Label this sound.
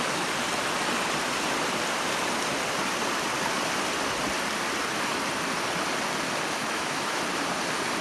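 creek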